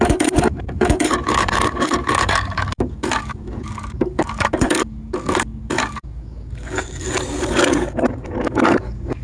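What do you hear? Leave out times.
Hard plastic toys being handled: the roll-up doors of a toy bus garage rattling open and toy buses and a toy engine clattering and scraping on concrete. The clicks and rattles come in several bursts with short pauses between.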